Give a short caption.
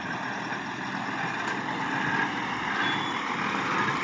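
Heavy diesel engine of an XCMG HB52C truck-mounted concrete pump running steadily, slowly growing louder.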